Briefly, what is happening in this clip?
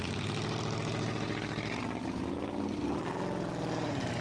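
A full-size van's engine revving hard under load, its pitch climbing and falling in surges.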